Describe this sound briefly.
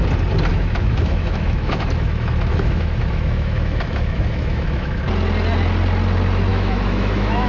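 Truck engine running steadily while driving, heard from the cab.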